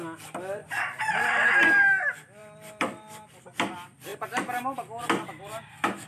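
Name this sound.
rooster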